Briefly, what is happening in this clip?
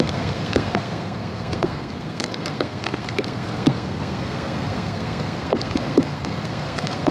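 Scattered raindrops ticking irregularly, a dozen or so sharp taps over a steady hiss of background noise.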